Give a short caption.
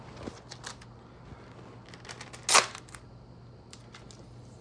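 Handling noise from a phone held against the hand or clothing: irregular sharp clicks, knocks and rustles on its microphone, some loud, over a faint steady low hum.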